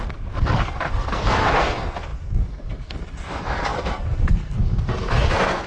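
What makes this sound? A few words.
skis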